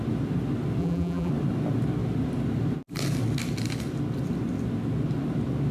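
Close-up chewing and mouth sounds over a steady low rumble. The sound cuts out for an instant a little past halfway, then a few short crackles follow.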